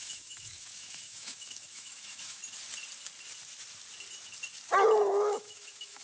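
Basset bleu de Gascogne hounds giving tongue: two long, drawn-out bays about a second apart, starting about five seconds in, typical of scent hounds on a hare's line. Before the bays there is a light rustling and crackling of dry leaf litter.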